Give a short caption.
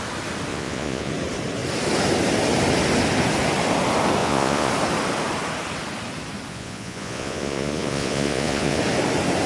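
Ocean surf.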